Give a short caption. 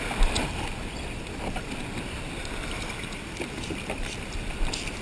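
Water lapping and splashing against a plastic sit-on-top kayak's hull, with light wind on the microphone and a few small knocks.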